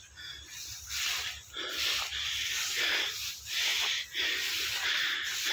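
Tall dry grass rustling and swishing against legs and the phone as someone walks through it, about one swish a second.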